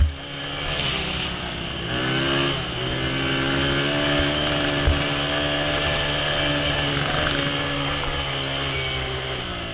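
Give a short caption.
Dirt bike engine on a trail ride, cutting in just after a brief silence and revving up and down over and over as the throttle and gears change.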